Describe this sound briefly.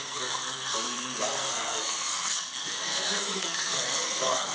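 Several people talking indistinctly over a steady high hiss.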